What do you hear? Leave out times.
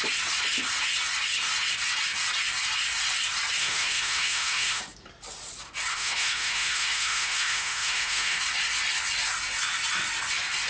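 A small engine part rubbed by hand in quick, even strokes on worn 120-grit sandpaper laid on a flat plate: a steady gritty rasping as the gasket face is flattened.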